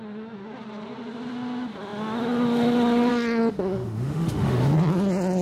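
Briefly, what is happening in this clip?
Rally car engines revving hard, the pitch climbing and falling again and again through gear changes and throttle lifts.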